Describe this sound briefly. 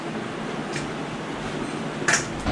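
Scattered light clicks and knocks of aluminium crutches being picked up and set down on a tiled floor, over a steady hiss.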